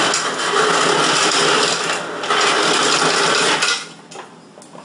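Ice dispenser running on its crushed setting, grinding and rattling crushed ice down into a glass in two bursts. The first burst lasts about two seconds. After a brief pause the second runs about a second and a half more, then it stops.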